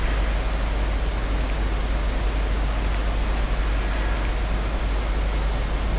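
Three faint computer mouse clicks, about a second and a half apart, over a steady low hum and hiss.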